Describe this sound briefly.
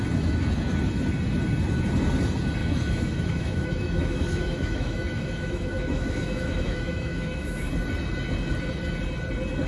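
Union Pacific mixed freight train's cars rolling past a grade crossing: a loud, steady rumble and rattle of wheels on rail, with thin steady high tones running over it.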